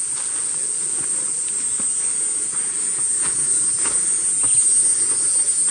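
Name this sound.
insects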